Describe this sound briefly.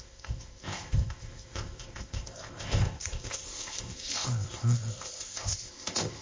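Small clicks, taps and rubbing from hands and tools working on an open automatic watch movement in its case, scattered and irregular.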